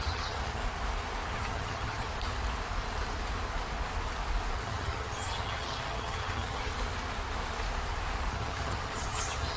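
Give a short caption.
Steady rain hiss.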